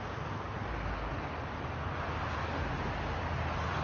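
A steady, low background rumble with no distinct events.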